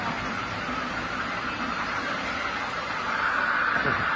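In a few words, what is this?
street traffic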